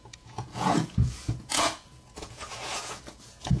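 Cardboard trading-card boxes being handled by hand and slid out of a case: rubbing and scraping, with one sharp, brief scrape just before two seconds in and a knock near the end.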